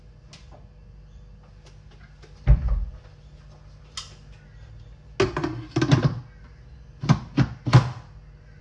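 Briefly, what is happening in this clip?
The stainless-steel lid of an electric pressure cooker being handled, fitted and twisted into place: a series of sharp metallic clunks and clicks in irregular clusters.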